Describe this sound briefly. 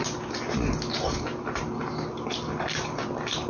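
Close-up eating sounds: biting into and chewing crispy fried chicken and pizza, with many irregular crunches and small mouth clicks and a few louder bites. A faint steady hum runs underneath.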